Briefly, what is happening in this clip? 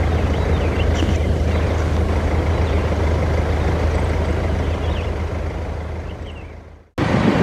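Steady low drone of distant engines over outdoor airport background noise.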